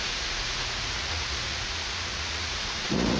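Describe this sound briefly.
Heavy tropical downpour hissing steadily.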